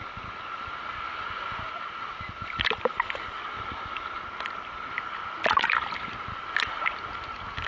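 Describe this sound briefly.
Sea water sloshing and lapping against a camera at the surface, muffled.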